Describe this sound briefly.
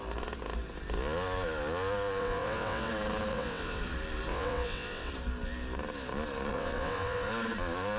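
A 1974 Maico 440's two-stroke single-cylinder engine racing on a motocross track, heard close onboard. Its revs rise and fall over and over as the throttle is worked through the turns and straights.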